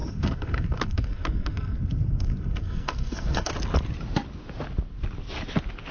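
Wind buffeting the microphone in a low, steady rumble, with scattered clicks and knocks as a yabby drop net is lifted and handled.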